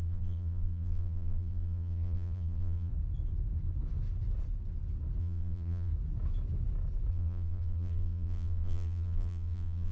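Steady low rumble of a vehicle driving, heard from inside the cab: engine and road noise, with faint light rattles over it.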